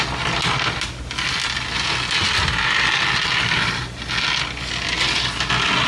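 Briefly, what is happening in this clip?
Long acrylic fingernails scratching and tapping over a refrigerator door's textured surface: a continuous crackly scratching dotted with many sharp little taps.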